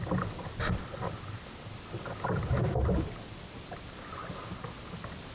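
Sounds of a sailing kayak under way: a sharp knock about a second in, then a cluster of knocks and thuds around three seconds, over a faint low background of water and hull noise.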